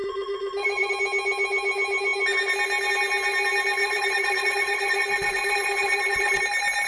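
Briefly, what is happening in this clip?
Several emergency alert devices sounding a tornado warning at once.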